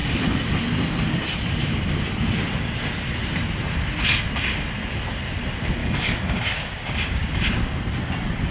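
JR EF64 electric locomotive rolling slowly past on arrival with a freight train: a steady low rumble of wheels and running gear, with a few short high squeaks about halfway through and again near the end.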